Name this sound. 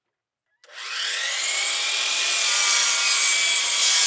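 miter saw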